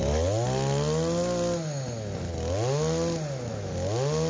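Used brush cutter engine revved up from idle three times, its pitch rising and falling with each throttle blip, the first rev held longest, then back to a steady idle.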